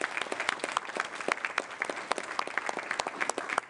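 Audience applauding, with individual hand claps close by standing out from the general clapping.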